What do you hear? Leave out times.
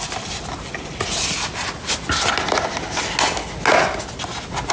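A small cardboard box with a plastic front being handled and opened by hand.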